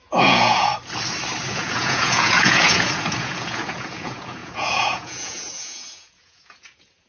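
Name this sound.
water splashing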